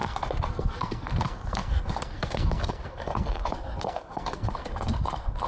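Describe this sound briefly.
Horses' hooves striking a dirt bridlepath: a quick, continuous run of clip-clop footfalls from ridden horses moving along, over a low rumble.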